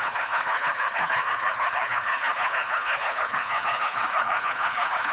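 Model Union Pacific 844 steam locomotive's sound unit chuffing rapidly and evenly, about five beats a second, as the train runs past.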